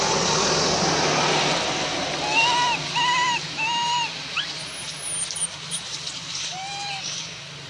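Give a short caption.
A baby macaque giving short, high coos that rise and fall, in twos and threes, over a steady outdoor hiss.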